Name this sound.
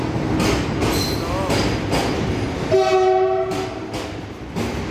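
freight train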